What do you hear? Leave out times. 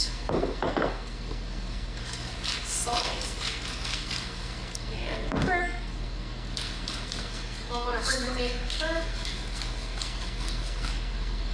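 Steady low hum running throughout, with a few short stretches of indistinct voice and several sharp knocks.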